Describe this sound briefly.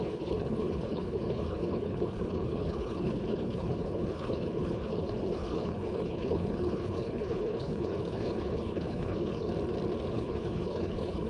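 Wind rumbling steadily over a handlebar-mounted action camera's microphone on a bicycle riding at about 20 km/h, mixed with tyre noise on asphalt.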